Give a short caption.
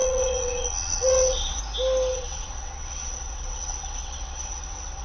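Steady drone of crickets and other insects over a constant low hum.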